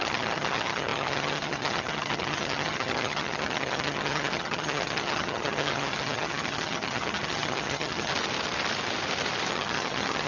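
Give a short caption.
Wind rushing over the microphone of a camera mounted on a moving motorcycle, a steady loud roar of air with the bike's road noise underneath.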